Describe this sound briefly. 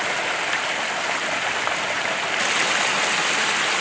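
Water spilling over stacked rock ledges of a pond waterfall and splashing into the pool, a steady rushing sound.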